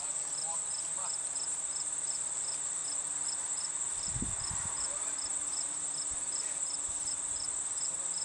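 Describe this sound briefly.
Crickets chirping.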